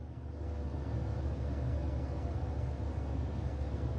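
Steady low rumble of a running car heard from inside the cabin. It grows louder over the first second, then holds even.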